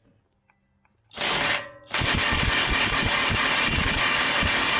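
DeWalt 20V XR cordless impact wrench hammering on a 31 mm front hub nut to break it loose: a short burst about a second in, then a long unbroken run of rapid hammering.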